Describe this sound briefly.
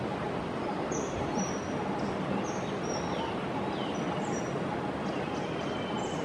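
Outdoor natural ambience: a steady hiss of background noise with many short, high bird chirps and calls scattered throughout.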